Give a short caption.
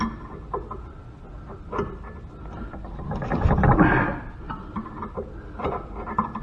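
Wrench working a rust-seized screw on an old farm water pump: scattered metal clicks and clinks of the wrench on the screw head.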